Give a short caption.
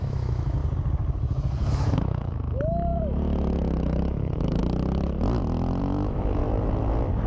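Husqvarna 701's single-cylinder engine running under way through an Akrapovic silencer, its note rising and falling several times as the rider works the throttle.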